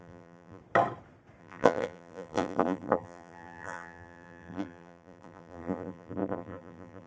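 Sharp clicks and knocks on an aluminium cooking pot as dried plums are dropped into it and its lid is handled: a quick run of loud knocks in the first half, then fainter scattered clicks.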